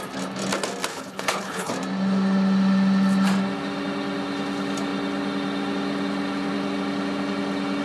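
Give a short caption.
Tractor-powered hydraulic firewood processor running with a steady engine and pump hum.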